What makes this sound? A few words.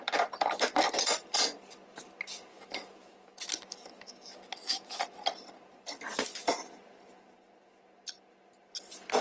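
gun parts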